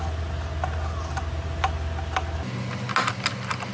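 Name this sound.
motherboard handling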